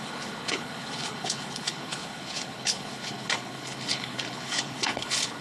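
Handheld camera handling and movement noise: scattered sharp clicks and knocks over a faint steady hum, the loudest a quick pair about five seconds in, with a few soft low thumps near the end.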